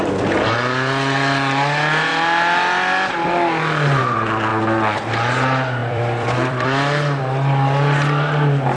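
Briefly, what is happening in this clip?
Competition car's engine heard from inside the car, revving hard and changing gear over and over.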